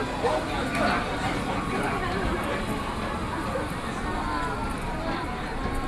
Four archway Road, Shanghai - Walking through the Street
Walking through the Street, Traffic Sound, Walking through the market, Walking inside the old neighborhoods, Binaural recording, Zoom H6+ Soundman OKM II
Huangpu, Shanghai, China